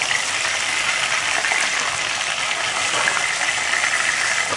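Thin strips of marinated beef shallow-frying in hot oil in a nonstick frying pan, sizzling steadily, with the light scrapes and clicks of a spatula moving the meat out of the pan.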